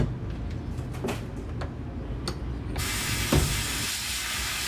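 A few light clicks and knocks, then about three seconds in a sandblaster cuts in with a steady hiss of compressed air and abrasive, blasting rust off steel brackets.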